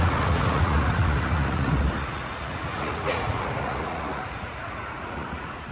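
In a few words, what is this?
traffic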